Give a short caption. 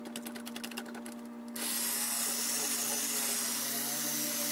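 Electric orbital polisher with a foam pad buffing a painted steel cowl panel.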